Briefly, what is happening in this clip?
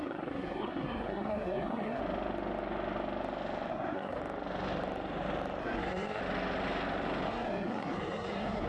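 Eurocopter EC225 Super Puma helicopter passing low and close, its main rotor beating over the whine of its twin turboshaft engines.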